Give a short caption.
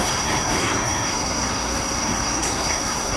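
Crickets trilling: a steady, unbroken high-pitched trill, with a few faint clicks of a knife and fork against the plate.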